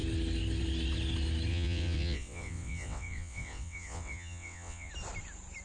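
A steady hum of several held tones, cut off abruptly about one and a half seconds in. Then outdoor rural ambience follows: a bird repeating a short falling chirp about three times a second over a steady high insect trill.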